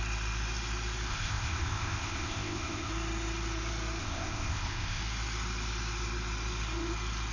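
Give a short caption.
Engine of a trailer-mounted concrete mixer pump running steadily.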